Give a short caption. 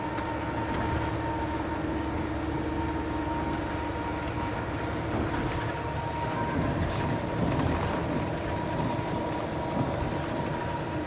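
Steady engine and road noise inside the cabin of a moving coach bus, with a thin steady whine running through it.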